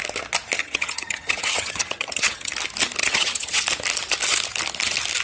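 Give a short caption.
Crinkling of the plastic pouch of an HP 682 black ink cartridge as it is handled and pulled open.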